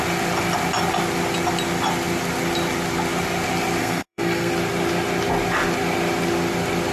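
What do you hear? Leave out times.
A steady mechanical hum throughout, with a few light clinks of a metal spoon against a pot.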